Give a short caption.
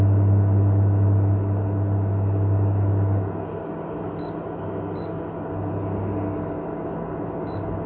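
Ailipu ALP-12 induction cooktop's touch buttons beeping as its power setting is stepped up and down.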